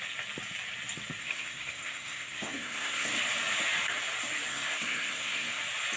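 Potato pieces frying in mustard oil in a metal kadai. The steady sizzle grows louder about two and a half seconds in as a metal spatula stirs them, with light scrapes and clicks against the pan.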